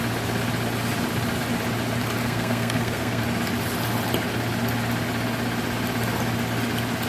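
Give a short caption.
A steady low mechanical hum that holds even and unchanging throughout.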